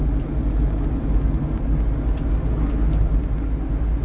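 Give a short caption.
Chevrolet Chevette DL driving, heard from inside its cabin: a steady low engine drone and road rumble.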